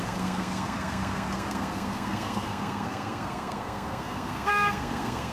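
Steady city traffic noise from cars passing and idling at an intersection, with a steady engine hum for the first few seconds. Near the end a car horn gives one short toot.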